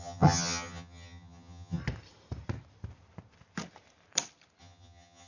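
A series of thuds and knocks from a ball and a plastic water bottle being thrown and kicked about on artificial turf. The loudest comes about half a second in; more follow over the next four seconds.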